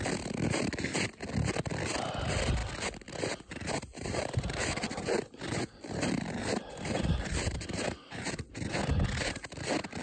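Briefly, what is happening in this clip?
Footsteps crunching on cold, packed snow along a snowmobile trail, a steady walking rhythm of short scraping crunches.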